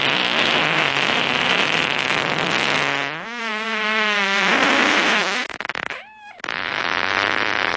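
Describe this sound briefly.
A long human fart.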